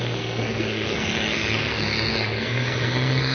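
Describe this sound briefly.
New Holland 8560 pulling tractor's diesel engine at full throttle dragging a weight-transfer sled.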